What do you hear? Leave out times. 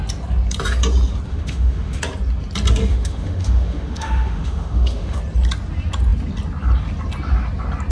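Metal spoon and fork clinking and scraping on a plate as rice is scooped up, in short irregular strokes over a steady low hum.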